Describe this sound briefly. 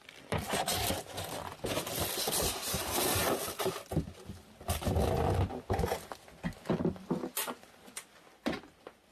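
Plastic packaging crinkling and cardboard box rustling as a speaker is handled and lifted out of its box.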